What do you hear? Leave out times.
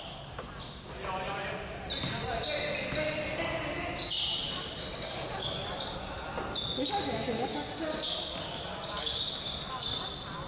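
Indoor basketball play in a large echoing gym.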